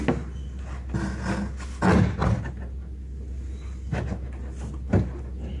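Carpeted car trunk panel being handled and pressed into place: rubbing and several knocks, the loudest knock about one and a half seconds in.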